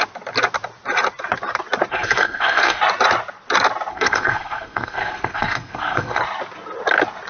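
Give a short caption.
Irregular clicks, taps and scraping of hands and a tool working at the back of a steering wheel hub.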